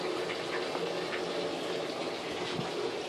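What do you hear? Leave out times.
Steady noise of running water.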